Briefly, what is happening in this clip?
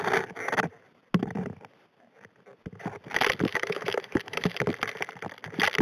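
Gravel and small rocks being sucked into a hand dredge's steel nozzle, heard underwater: a dense clatter of rock striking steel.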